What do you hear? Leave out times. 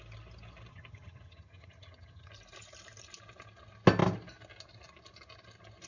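Water pouring and dripping from a carton into a stainless steel pot of green beans.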